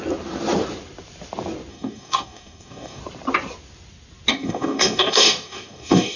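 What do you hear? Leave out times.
Scattered clicks, knocks and rubbing of a red plastic gasoline can and its pour spout being handled and fitted.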